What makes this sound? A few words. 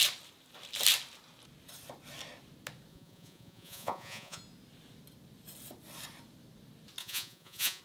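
kitchen knife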